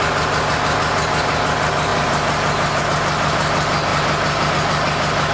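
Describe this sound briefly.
Craftsman GT garden tractor engine running steadily at idle while the freshly refilled Hydro-Gear hydrostatic transmission is purged of air.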